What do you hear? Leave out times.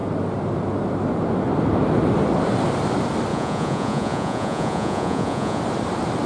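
An E5-series Shinkansen running through the station on the centre track.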